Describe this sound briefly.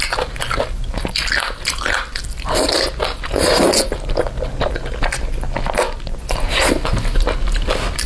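Close-up eating sounds of spicy fire noodles with boneless chicken feet: wet slurping of noodles, chewing and crunchy bites, with several louder slurps spread through.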